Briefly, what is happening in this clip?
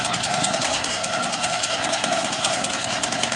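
Mense RP 8L clearing shear on a Rigitrac SKH95 tractor's boom cutting through brush and saplings: the tractor engine and hydraulics run steadily with a steady whine, over a rapid clatter from the cutting head.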